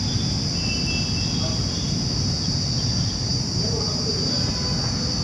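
A steady, high-pitched insect chorus runs without a break over a low background rumble.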